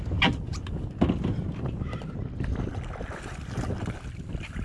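Wind buffeting the camera microphone over water against a plastic fishing kayak's hull. A few sharp knocks in the first second and a half, the loudest about a second in, as the kayak's hatch lid is handled.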